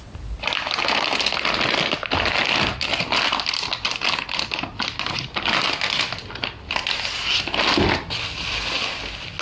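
Clear plastic packaging bags and bubble wrap crinkling as they are handled, in irregular rustles with a few sharper crackles, starting about half a second in.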